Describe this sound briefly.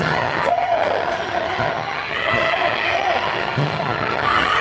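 Indoor volleyball rally in a gymnasium: sneakers squeak on the hardwood floor, the ball is struck a few times, and players call out to each other.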